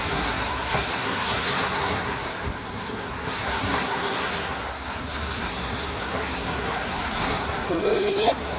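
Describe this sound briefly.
Steady wash of sea surf on a sandy beach, swelling now and then, with wind blowing on the microphone.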